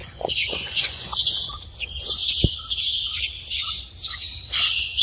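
Outdoor ambience of insects buzzing in a high, wavering chorus, with birds chirping; in the second half a short bird note repeats about twice a second.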